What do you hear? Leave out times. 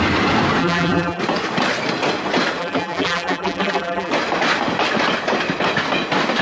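Stainless-steel electric commuter train cars passing close by, wheels clicking rapidly over the rail joints.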